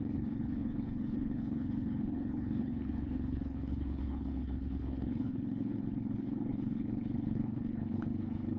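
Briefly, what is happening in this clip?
1986 Honda Shadow 700's V-twin engine running under way.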